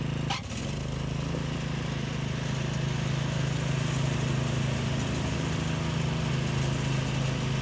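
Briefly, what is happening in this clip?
Troy-Bilt TB30 rear-engine riding mower's engine running steadily as the mower is driven across grass.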